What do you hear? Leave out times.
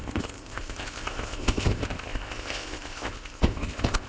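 Mountain bike riding over rough trail: a continuous rattle and clatter with many small knocks from the bike and tyres on rocks and roots.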